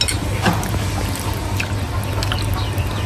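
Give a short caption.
A few faint, scattered clicks and light knocks of kitchenware being handled, over a steady low hum.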